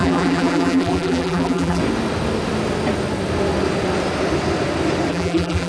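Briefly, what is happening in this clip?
UTDC CLRV streetcar running along the track, heard from inside the car at the front: a steady rumble of wheels and running gear with a faint whine.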